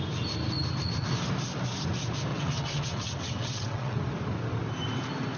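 Sandpaper rubbed by hand in repeated back-and-forth strokes over a drum brake shoe lining, a steady scratchy rasp. It scuffs the lining flat so the shoe sits evenly and grips the drum well.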